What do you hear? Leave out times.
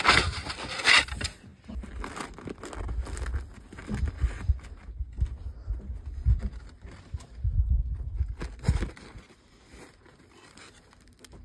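Freshly baked flatbread being torn open by hand: crackly tearing and crunching of the crust, with a few sharp, loud crackles.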